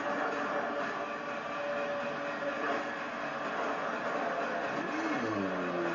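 Action-movie trailer soundtrack played loud: a dense, continuous mix of vehicle noise, effects and score, with a steady tone early on and sliding pitches near the end.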